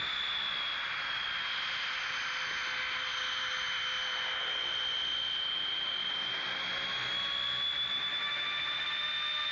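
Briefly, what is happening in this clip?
Rolls-Royce Dart turboprop engines of a taxiing Vickers Viscount: a steady, loud, high-pitched whine over a rushing noise.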